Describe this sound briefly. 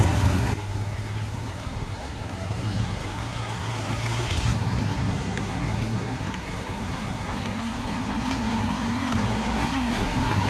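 Car engines running as cars drive past, heard across several abrupt cuts.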